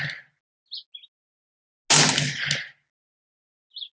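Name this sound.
rifle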